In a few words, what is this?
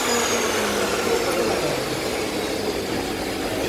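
grinder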